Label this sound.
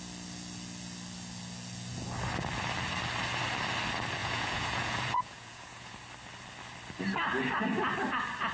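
hum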